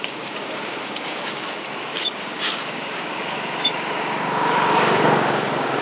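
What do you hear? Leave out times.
Outdoor road noise with a motor vehicle passing.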